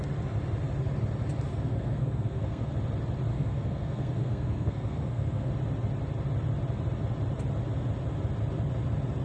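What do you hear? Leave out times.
Heavy mining machinery engine running steadily: a deep, even drone with no change in speed.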